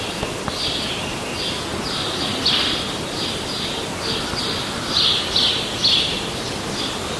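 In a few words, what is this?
chirping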